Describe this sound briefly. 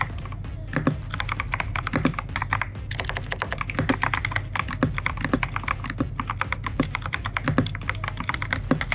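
Fast typing on a VGN N75 gasket-mount mechanical keyboard with VGN tactile switches and double-shot PBT keycaps: a dense, steady stream of keystroke clacks.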